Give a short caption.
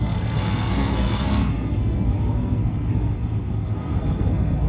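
Outdoor background noise: a steady low rumble like distant traffic or machinery.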